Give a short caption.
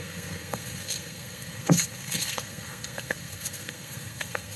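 Paper towel and cloth rubbing over a pair of steel round-nose pliers as they are wiped and polished. It comes as bursts of rustling and scraping.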